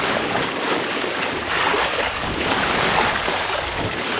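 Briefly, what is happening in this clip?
Wind buffeting the microphone over the rush and splash of water along the hull of a sailboat under way under sail.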